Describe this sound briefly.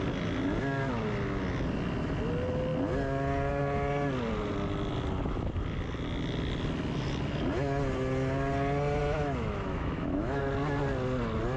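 Dirt bike engines revving through their gears during an off-road race.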